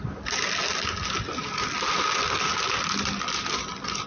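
Plastic courier mailer bag crinkling and rustling as it is handled and lifted.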